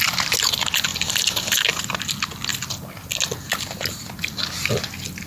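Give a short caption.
A dog biting and chewing chunks of ice, with many quick, irregular crunches.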